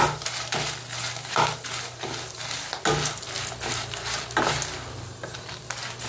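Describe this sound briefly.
Spatula knocking and scraping against a nonstick frying pan while stirring dry red chillies frying in oil.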